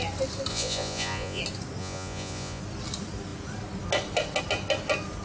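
A metal spoon stirring in a steel cooking pot on the stove. Near the end come about seven quick, sharp clinks of metal on metal, the spoon knocking against the pot.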